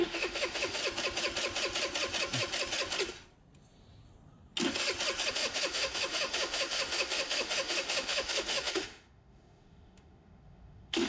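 Wolf 50X 50cc scooter's electric starter cranking the engine in three tries: about three seconds, a pause, about four seconds, another pause, then a third try starting near the end, with the engine not yet catching. The engine is being turned over to draw fuel into a newly installed carburetor.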